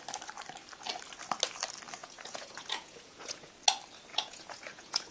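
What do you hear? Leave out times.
Landseer Newfoundland puppy gnawing a chew toy: irregular sharp clicks and crunches of teeth on the toy.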